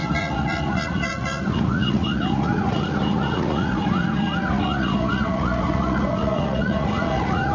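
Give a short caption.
Emergency vehicle sirens from fire-company and ambulance vehicles in a slow procession.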